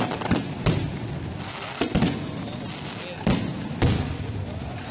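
Aerial firework shells bursting with sharp bangs: a quick cluster in the first second, then more about two, three and a half and four seconds in.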